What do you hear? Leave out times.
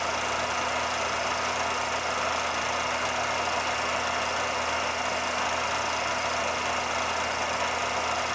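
Steady machine hum with an even hiss, unchanging throughout. It is not a sound of the pictured scene, since the film is silent.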